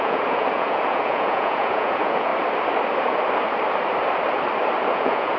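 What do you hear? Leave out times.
Small waterfall splashing down a rock face in a steady, even rush of falling water.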